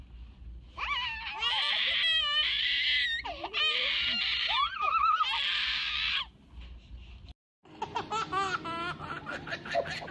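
A baby cries and wails loudly in fright, with a child laughing alongside. After a sudden break about seven and a half seconds in, a different baby laughs in short bursts.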